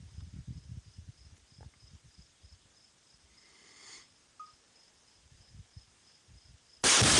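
A half-pound Tannerite charge packed against a log detonates with one sudden loud boom about seven seconds in, dying away slowly over the next seconds. Before it, wind rumble on the microphone and faint, evenly spaced insect chirps.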